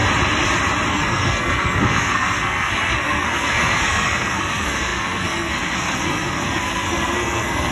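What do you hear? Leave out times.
Jet airliner engines running, a steady rushing noise, as aircraft taxi and take off.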